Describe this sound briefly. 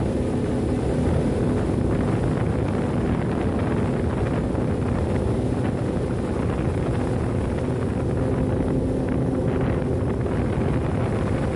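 Multirotor drone's electric motors and propellers running steadily in flight, heard from the phone strapped beneath it: a hum of several steady pitches under a rush of wind on the microphone.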